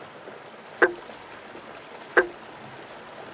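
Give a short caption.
Night outdoor ambience: a steady rush of running creek water.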